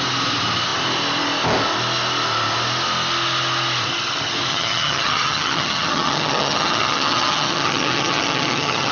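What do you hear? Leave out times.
Ryobi 18V ONE+ cordless reciprocating saw running and cutting through PEX water supply pipe, its motor speed rising and falling with the trigger.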